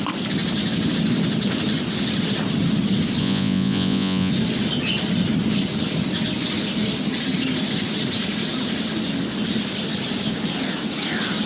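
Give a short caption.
Rural outdoor ambience.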